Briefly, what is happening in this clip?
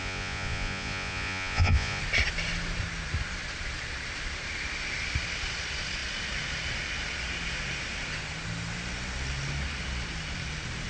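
Street traffic heard from above: several car engines idling and pulling slowly through a congested intersection.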